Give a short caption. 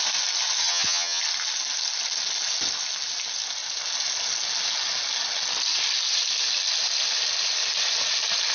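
Marinated barramundi (kodua) pieces deep-frying in hot oil in a pan, sizzling loudly and continuously.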